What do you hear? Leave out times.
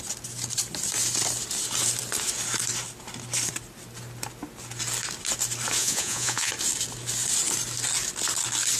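A sheet of origami paper being folded and creased by hand: irregular rustling and crinkling in short bursts, with crisp scraping as the folds are pressed flat.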